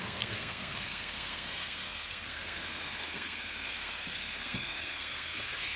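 Shotcrete nozzle spraying concrete onto a wall: a steady hiss of air and concrete, with a low steady hum underneath.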